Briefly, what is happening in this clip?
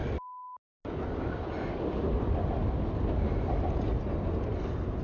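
Wind rumbling on the microphone over water splashing as a hooked barramundi thrashes at the surface beside the boat.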